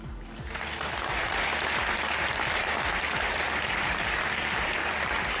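Audience applauding, starting about three-quarters of a second in and going on at a steady level.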